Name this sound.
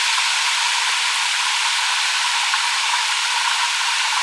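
hiss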